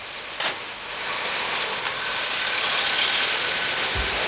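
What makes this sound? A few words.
car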